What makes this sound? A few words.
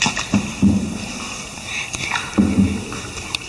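water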